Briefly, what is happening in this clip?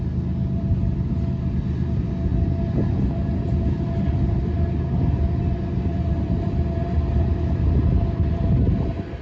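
Diesel locomotives of a BNSF coal train passing at close range, their engines running with a steady drone.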